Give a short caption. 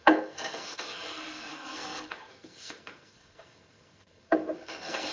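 Hand plane shaving down the side of a wooden drawer to fit it to its opening.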